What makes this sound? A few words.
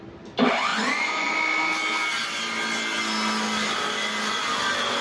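circular saw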